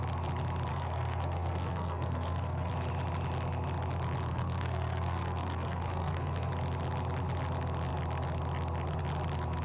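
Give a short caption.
Motor scooter engine running at a steady cruising speed during a ride, a constant, even engine hum with no rises or falls in pitch.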